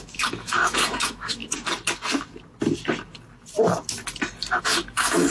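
Close-miked biting and chewing of roast pork belly: a run of crisp crunches and wet smacking mouth sounds, loudest at a bite about three and a half seconds in.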